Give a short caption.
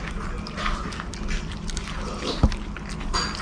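Maltese puppies eating soaked kibble from a plate: a run of irregular small crunches and clicks of chewing and of muzzles and food against the plate.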